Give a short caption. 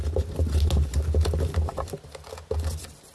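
Cardboard parcel wrapped in printed packing tape being cut open with scissors and unpacked.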